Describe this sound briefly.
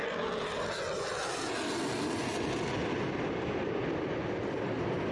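F-22 Raptor's twin Pratt & Whitney F119 turbofan engines, loud jet noise with the afterburners lit as the fighter pulls a hard turn.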